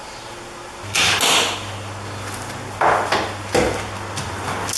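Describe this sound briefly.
Quick swishing strokes of a large printed sheet being rubbed and smoothed down by hand and a small plastic tool.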